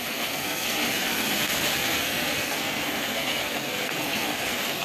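Steady rain, an even hiss with a few faint clicks over it.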